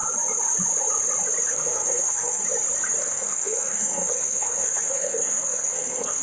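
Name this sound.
insects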